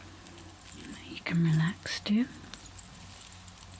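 A woman's soft, close-miked voice: two brief voiced sounds about one and a half and a little over two seconds in, the second rising in pitch, with quiet room tone between.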